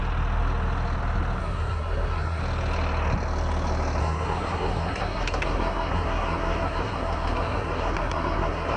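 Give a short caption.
Steady idle of the CAT C7 7.2-litre turbo diesel engine in a 2006 Blue Bird All American school bus.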